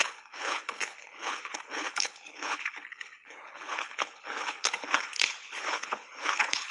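Ice coated in matcha tea being bitten and chewed: crisp, uneven cracking and crunching of the ice in the mouth, about three crunches a second.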